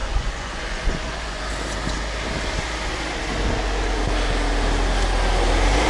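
BMW X5 E53's three-litre petrol inline-six SUV driving into deep snow, a steady low rumble whose engine note grows louder about three and a half seconds in and is loudest near the end.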